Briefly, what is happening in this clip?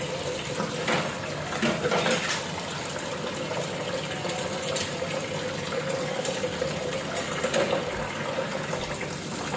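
Tap water running steadily into a stainless steel sink while dishes are washed by hand, with plates and cutlery clinking now and then.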